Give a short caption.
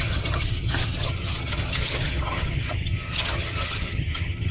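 A person chewing a mouthful of fried chicken sandwich.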